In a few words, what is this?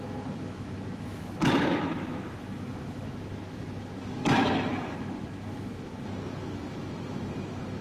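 bang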